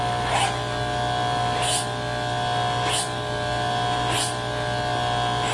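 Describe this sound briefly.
Corded electric hair clippers running with a steady buzz as they cut hair, worked over a comb.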